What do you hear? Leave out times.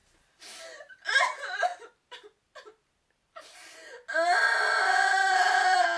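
A person crying in a tantrum: the tail of a wail, a few short broken sobs.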